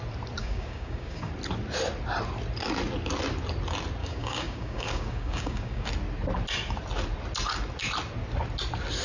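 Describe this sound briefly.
Close-miked eating of pani puri: crisp, hollow puri shells crunching between the teeth, with wet chewing in between.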